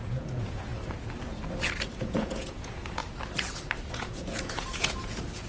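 Scattered soft knocks, clicks and rustling in a quiet room, like footsteps and the handling of things at a lectern.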